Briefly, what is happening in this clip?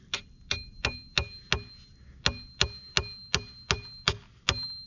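Hammer driving a nail into a log beam.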